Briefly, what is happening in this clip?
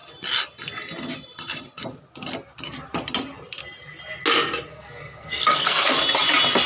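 Metal spoon knocking and scraping against a stainless steel pot of cut potatoes in water, with a few separate sharp clinks.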